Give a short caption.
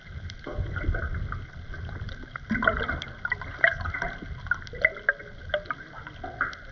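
Underwater sound heard through a GoPro's waterproof housing: a low rumble of moving water with frequent irregular clicks and crackles.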